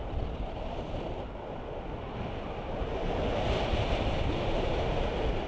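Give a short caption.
Wind buffeting a handheld camera's microphone in tandem paraglider flight: a steady rushing.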